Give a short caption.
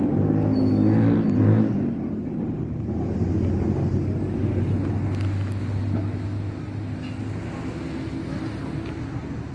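Street traffic.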